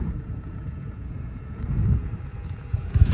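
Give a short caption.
Zipline trolley running along the steel cable with a whistling whine that slowly falls in pitch, over gusts of wind rumbling on the phone's microphone.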